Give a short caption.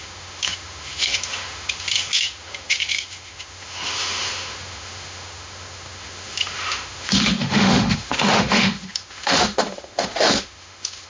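Small die-cast metal toy cars being handled: light metallic clicks and clinks as they are turned over in the hands.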